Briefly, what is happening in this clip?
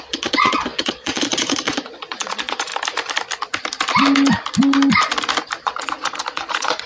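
Fast, continuous typing on a budget plastic-cased K28 mechanical keyboard: dense clacking of the mechanical key switches, broken by a few brief pauses.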